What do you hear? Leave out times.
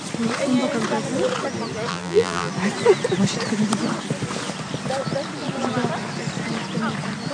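Indistinct chatter of spectators' voices in the open air.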